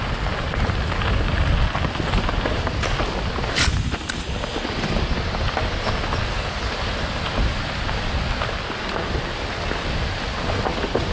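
Mountain bike rolling fast down a dirt forest trail, heard from the rider's own camera: wind rumbling on the microphone, tyre noise and the chain and frame rattling in quick clicks over bumps, with one sharp knock about three and a half seconds in.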